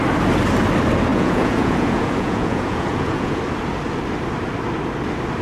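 Steady rushing outdoor background noise, swelling a little about half a second in.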